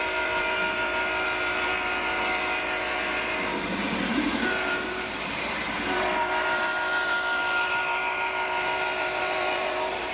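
HO scale Union Pacific GE Dash 9 model locomotive's sound system sounding a multi-chime air horn in two long blasts, one held until about three and a half seconds in and another from about six to ten seconds in, with a short pause between them. Diesel engine and running noise continue underneath.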